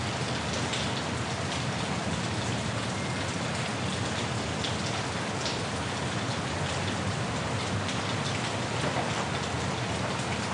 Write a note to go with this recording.
Sounds of rain at the M Train elevated station on Forest Avenue.